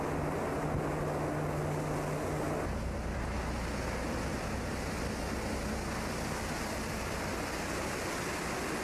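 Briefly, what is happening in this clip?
Heavy seas crashing against and washing over a cargo ship's deck, with strong wind buffeting the microphone and a low steady hum underneath.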